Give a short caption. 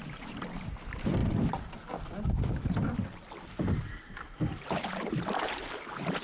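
Canoe being paddled: irregular paddle strokes and water splashing.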